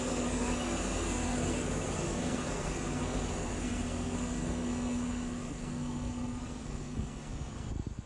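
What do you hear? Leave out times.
Steady, loud machinery noise from a station plant room's water-treatment equipment, a low hum and a mid tone over a wide hiss.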